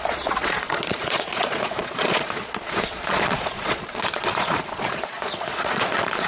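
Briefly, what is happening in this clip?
Plastic sheeting crinkling and rustling as a dog tugs and bites at it, with straw rustling under its paws: an irregular run of crackles.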